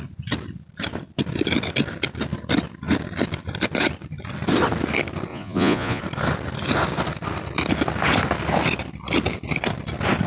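Fingers scraping and crumbling loose dry soil and small stones while digging carefully by hand: a faint, irregular run of short scrapes and gritty clicks.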